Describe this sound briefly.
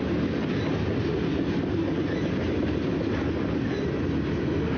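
CN freight train of covered hopper cars rolling past at close range: a steady rumble with the clickety-clack of steel wheels over the rails.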